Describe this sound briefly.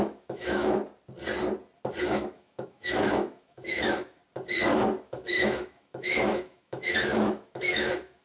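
Hand file rasping across the edge of a razor-scale blank held in a bench vise.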